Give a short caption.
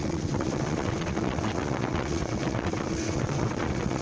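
Passenger speedboat's engine running at steady cruising speed with a constant drone, over the rush of spray and water along the hull and wind buffeting the microphone.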